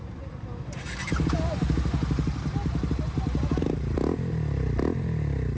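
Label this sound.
motorcycle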